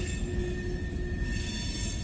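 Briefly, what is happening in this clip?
Freight cars of a mixed freight train rolling past.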